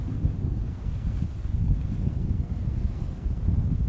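Wind buffeting the microphone on the deck of a sailing yacht under sail, a steady gusty rumble, with the rush of the sea along the hull beneath it.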